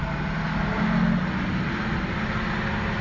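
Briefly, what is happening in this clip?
4x4 vehicle engine running while driving, its pitch moving up and down with the revs.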